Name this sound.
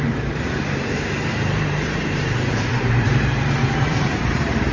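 vehicle engine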